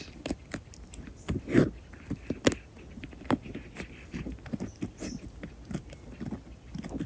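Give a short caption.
Bamboo rat gnawing and scrabbling in its burrow: faint, irregular crunching clicks.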